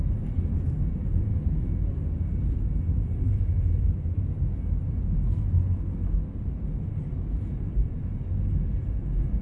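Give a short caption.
Airbus A321 on its takeoff roll, heard from inside the cabin: the engines at takeoff thrust and the wheels on the runway make a loud, steady, deep rumble.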